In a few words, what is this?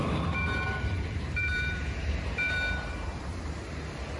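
reversing alarm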